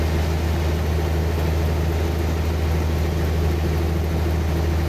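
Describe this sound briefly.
Large sawmill band saw running steadily as it saws lengthwise through a big trembesi (rain tree) log: a loud, unchanging low machine hum.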